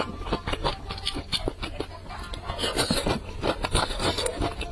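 Close-miked eating sounds: wet chewing, slurping and lip smacks, many quick clicks and squelches, as food is eaten from a spicy soup.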